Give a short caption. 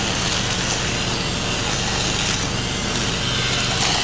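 Mahindra 1626 compact diesel tractor running steadily at working speed while cutting brush in a pasture.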